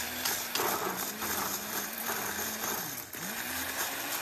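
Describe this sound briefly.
Electric immersion blender running in a glass jug of thick persimmon pulp and cocoa powder, its motor pitch wavering as the blade works through the mix.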